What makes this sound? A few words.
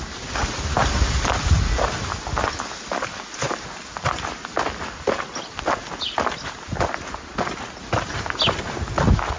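footsteps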